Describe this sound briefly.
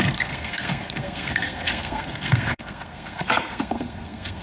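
Metal parts of an old saw's housing being dismantled by hand: scattered clinks and knocks, a few of them sharp.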